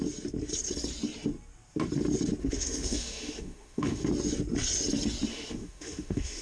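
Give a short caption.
Japanese chamfer plane (mentori kanna) shaving the edge of a board.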